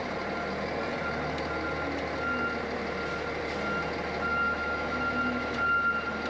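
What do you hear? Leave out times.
Diesel fire engine backing up, its reverse alarm beeping over the running engine.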